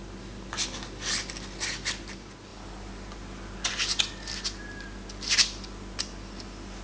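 A spoon scraping thick muffin batter off into paper muffin liners, heard as two clusters of short scrapes and crinkles, the first about half a second in and the second from about three and a half seconds in.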